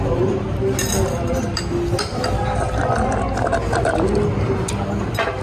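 Metal cutlery clinking against a plate as someone eats, a few sharp clinks with the sharpest near the end, over a murmur of voices.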